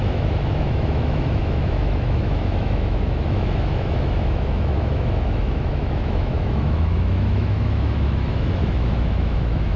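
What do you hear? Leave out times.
Piper Cherokee Six's six-cylinder Lycoming engine running on a gusty crosswind approach, with a heavy rush of wind and airflow noise in the cabin.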